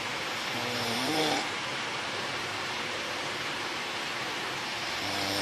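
A sleeping person snoring twice, about four and a half seconds apart, each snore a pitched sound about a second long that rises in pitch at its end, over a steady hiss.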